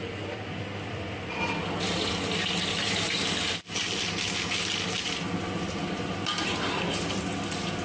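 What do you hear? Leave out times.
Kitchen cooking sounds: metal utensils clinking and scraping against steel pots and bowls, with food frying in the pot, over a steady low hum.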